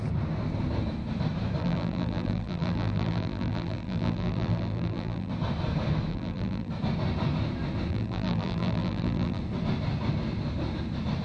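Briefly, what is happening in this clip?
Loaded Norfolk Southern coal cars rolling past at steady speed: a continuous, loud rumble of steel wheels on the rails, with faint repeated clicks as the trucks pass over the track.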